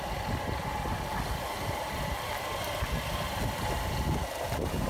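Wind buffeting the microphone over the low, uneven rumble of a vehicle driving along a rough dirt track.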